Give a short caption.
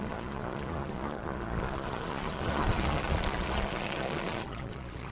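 Home-built 9000-watt electric outboard running under power on a paddle board: a steady low hum over the rush of water along the hull.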